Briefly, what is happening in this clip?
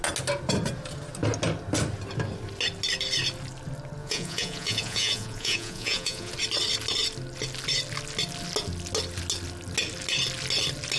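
Freshly made tagliatelle being stirred and tossed in a metal bowl with a metal utensil: many sharp clinks and scrapes of metal on metal, with wet, hissing swishes of the pasta.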